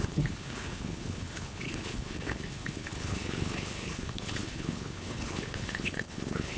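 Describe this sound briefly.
Domestic cat purring steadily and softly, close to the microphone, with scattered faint clicks.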